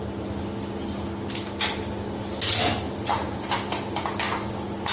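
Scissors snipping open a plastic handwash refill pouch, with short clicks and crinkles of the plastic, the loudest about two and a half seconds in, over a faint steady hum.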